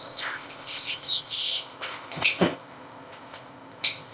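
Birds chirping faintly, including a quick falling trill about a second in. A few sharp clicks sound among them: two close together past the middle and one near the end.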